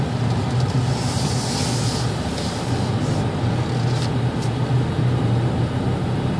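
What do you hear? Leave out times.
Steady low hum of a Hyundai car's engine and tyres heard inside the cabin while driving.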